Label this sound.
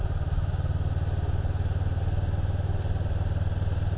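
motorcycle engine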